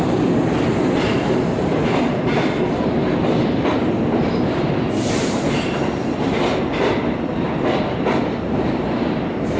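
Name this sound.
subway train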